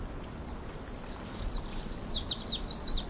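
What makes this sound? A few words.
bird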